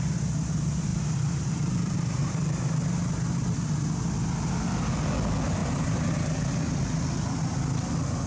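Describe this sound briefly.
A motor engine running steadily, giving a low, even hum that holds level throughout.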